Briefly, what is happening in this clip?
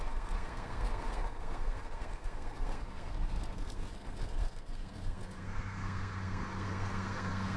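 Case IH tractor's diesel engine running steadily under load while pulling a rotary hoe through the soil, a deep steady hum.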